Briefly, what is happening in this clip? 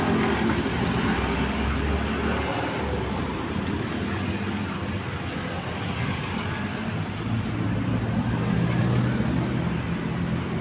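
Steady road traffic passing close by.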